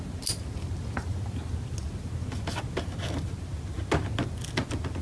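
Vintage Ronson Standard petrol lighter's automatic lever pressed and released, testing the freshly reassembled mechanism: two sharp metallic clicks about half a second apart. Faint small clicks follow, then a light knock about four seconds in as the lighter is set down.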